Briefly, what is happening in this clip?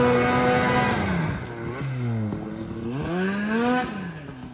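Snowmobile engine revved up and down again and again while the sled is stuck in deep snow, its track spinning to dig out.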